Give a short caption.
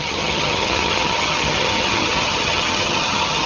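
Band sawmill cutting lengthwise through a coconut trunk.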